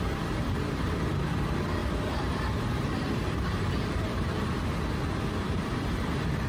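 Steady low drone of bakery machinery running, an even noise with no breaks or strikes.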